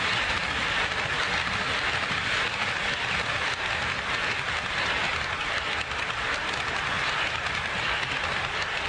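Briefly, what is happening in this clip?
Empty HO-scale model coal hoppers rolling past on the track.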